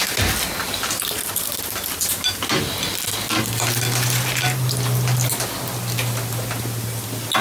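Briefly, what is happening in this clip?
Cutlery clinking and scraping on a plate while food is eaten: scattered light clicks.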